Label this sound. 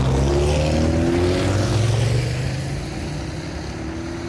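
car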